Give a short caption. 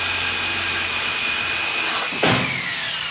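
Reciprocating saw cutting through the car's exhaust pipe to remove the mid muffler: a loud, steady buzz of the blade on metal.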